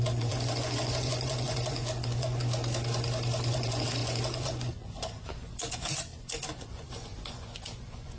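Electric sewing machine running at a steady speed, stitching a straight seam with a hum and a rapid even needle rhythm; it stops about halfway through. A few sharp clicks and knocks follow as the fabric is handled at the machine.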